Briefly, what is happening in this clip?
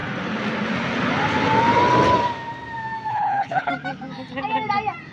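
An inflatable tube sliding down a rainbow dry slide.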